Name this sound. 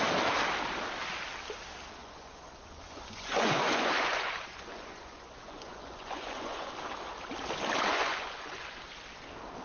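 water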